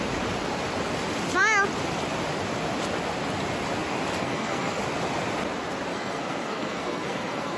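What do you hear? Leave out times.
Steady rushing of the Virgin River flowing over rocks.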